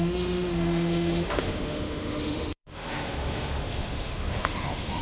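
Outdoor ambience with small birds chirping. Through the first half, clear held notes sound, stepping from one pitch to the next. About halfway through the sound cuts out for an instant, then the chirping goes on more faintly.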